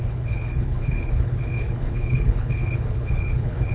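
A cricket chirping in the background: short chirps at one high pitch, evenly spaced at about two a second, over a faint low hum.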